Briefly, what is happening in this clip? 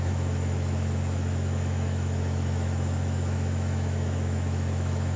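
An engine idling with a steady, unchanging low hum.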